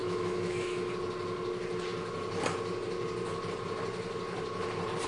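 Steady machine hum with a few held tones, and a couple of faint ticks.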